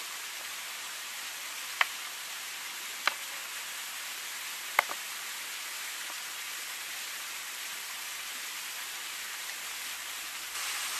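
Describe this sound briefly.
A large knife cutting raw beef into chunks on a cutting board.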